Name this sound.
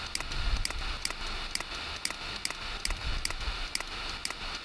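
computer mouse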